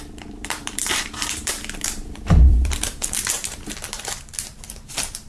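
Clear plastic shrink-wrap crinkling and crackling as it is slit with a pocket knife and peeled off a small packaged item by hand, with a dull thump about two and a half seconds in.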